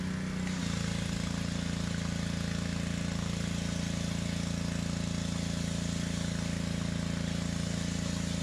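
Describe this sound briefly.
Gas-engine pressure washer running steadily while a foam cannon sprays, with the hiss of the spray over the engine.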